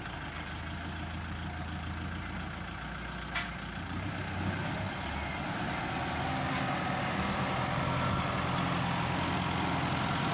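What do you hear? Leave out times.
Kubota turbo-diesel tractor engine running steadily under working load.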